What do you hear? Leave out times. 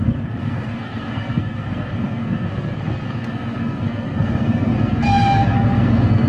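Soviet-built 3TE10M/2TE10M diesel freight locomotive, with 10D100 two-stroke opposed-piston diesel engines, working hard under load as it hauls a freight train, its engine drone growing louder as it approaches.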